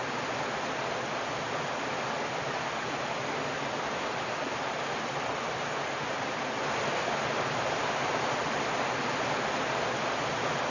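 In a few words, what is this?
stream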